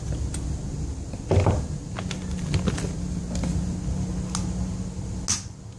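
Small clicks and knocks of nylon gears and steel ball bearings being handled and fitted into an RC car's plastic gearbox, a few seconds apart. A duller knock comes about one and a half seconds in, and the sharpest click near the end.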